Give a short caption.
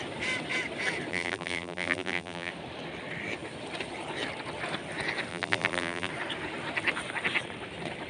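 A flock of mallards quacking: short quacks come in quick runs again and again over a steady background hiss.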